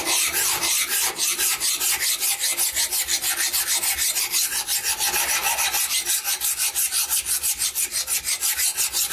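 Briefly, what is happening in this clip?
Handheld rotary tool with a conical burr grinding rust pits on a steel cleaver blade.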